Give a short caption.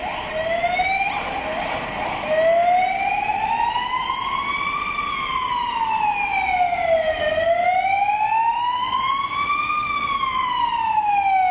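Ambulance siren on a slow wail.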